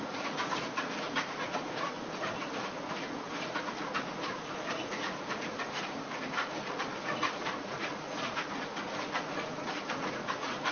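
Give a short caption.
Motorized treadmill running at walking pace, its motor and belt giving a steady hum, with scattered footfalls of a person and a large Labrador walking on the belt together. The dog pants.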